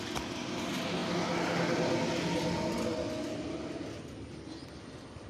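A motor vehicle passing by, its engine and road noise swelling to a peak about two seconds in and then fading away. A single sharp click sounds just under half a second in.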